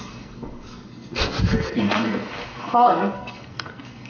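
A woman's short laugh and a brief word or two, after a short noisy rustle about one and a half seconds in.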